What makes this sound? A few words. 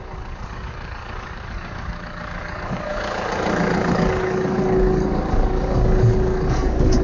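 tractor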